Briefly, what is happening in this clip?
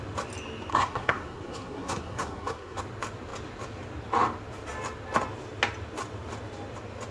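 Chef's knife mincing garlic cloves on a plastic cutting board.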